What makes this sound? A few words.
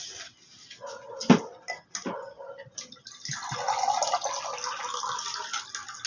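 water pouring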